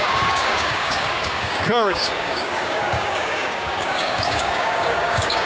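Basketball being dribbled on a hardwood court, with short sharp knocks and squeaks over a steady arena crowd noise.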